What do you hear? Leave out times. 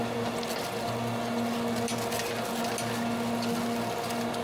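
A steady low electrical hum, with a few short clicks and rustles from handling.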